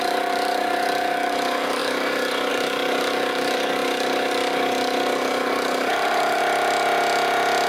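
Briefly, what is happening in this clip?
Vertical milling machine running with a 60-degree dovetail cutter taking a power-fed cut along a cast-iron gib: a steady whine of several tones that shifts abruptly in pitch a few times.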